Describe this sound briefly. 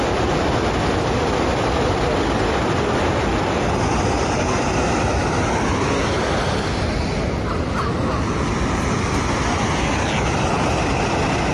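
Gullfoss, a large two-tiered waterfall, pouring into its gorge: a steady rush of falling water.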